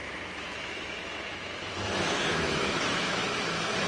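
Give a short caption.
2014 Foton Tunland's 2.8-litre Cummins four-cylinder turbodiesel idling steadily.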